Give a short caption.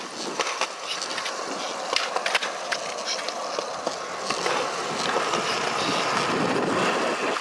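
Skateboard urethane wheels rolling on concrete in two long stretches, with many sharp clacks of the deck's tail popping and the board landing.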